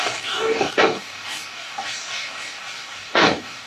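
Chow mein noodles being stirred and tossed with a metal utensil in a non-stick frying pan, with a sharp knock about a second in and a louder clunk a little after three seconds.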